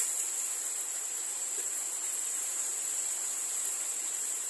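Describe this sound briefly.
Steady high chirring of insects over the even hiss of rain and rainwater pouring into a plastic basin.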